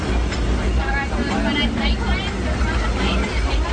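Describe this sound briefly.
Steady low rumble of a narrow-gauge steam train's passenger car running along the track.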